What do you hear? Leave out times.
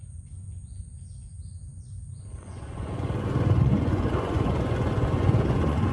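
Forest ambience: a steady high insect drone with scattered bird chirps.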